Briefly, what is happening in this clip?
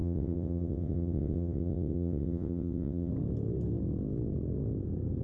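Dirt bike engine running under changing throttle while climbing a rough trail.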